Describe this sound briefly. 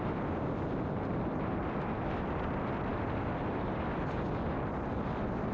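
Steady, loud rush and rumble of wind on the camera microphone during a fast downhill descent, with no let-up.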